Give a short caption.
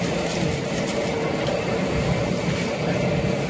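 Potato chips deep-frying in a large well of hot oil: a steady sizzle and bubbling while a wire skimmer stirs them.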